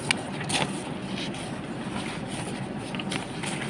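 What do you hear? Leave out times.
Printed sticker sheets being handled and separated by hand.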